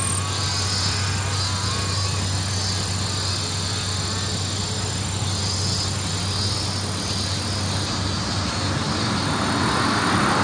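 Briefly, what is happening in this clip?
Insects chirping steadily in high trills.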